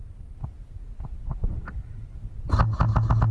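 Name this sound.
airsoft gun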